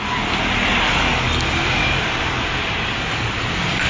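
Steady road traffic noise along a street, an even hum of passing cars.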